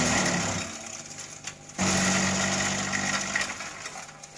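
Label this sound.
shredder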